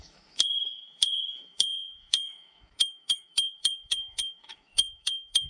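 Steel knife blade striking a rusty iron rod again and again, each hit a sharp metallic clang with a short ringing tone. The hits come about every half second at first, then quicken to about three a second from about two and a half seconds in.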